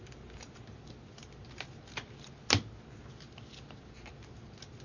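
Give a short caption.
Topps Chrome trading cards being handled and flipped one by one: scattered soft clicks and snaps of stiff glossy card stock, with a few sharper taps as cards are set down.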